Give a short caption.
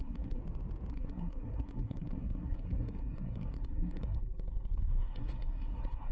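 A car driving with a steady low road and engine rumble.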